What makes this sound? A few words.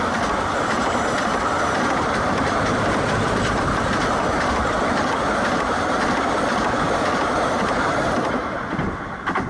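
steam train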